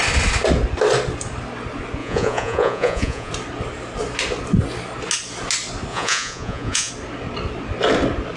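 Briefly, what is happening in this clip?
Handling noises from a 3D-printed plastic band saw and its control box.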